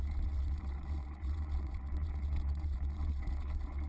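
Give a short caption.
Heavy wind buffeting and ride rumble on an action camera's microphone as a mountain bike rolls fast along dirt singletrack.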